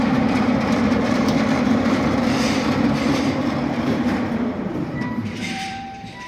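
36-inch DoALL V-36 vertical bandsaw running with a loud, steady mechanical hum from its drive and blade. The hum dies away over the last few seconds as the saw coasts to a stop.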